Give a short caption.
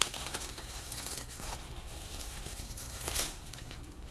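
Factory-sealed packaging of a VHS box set being torn open by hand, crinkling and crackling.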